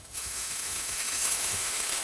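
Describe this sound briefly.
French toast frying in a pan, sizzling.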